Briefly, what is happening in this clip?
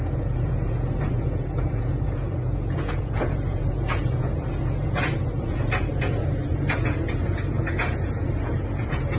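Domestic cat purring steadily while being scratched, a low rumble, with scattered light clicks and rustles from the scratching hand and the phone being handled.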